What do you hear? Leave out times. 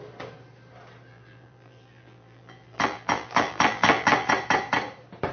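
A metal serving spoon scraping mashed potatoes from a pot.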